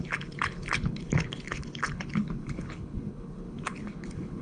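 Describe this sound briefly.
Somali cat lapping milk from a ceramic bowl.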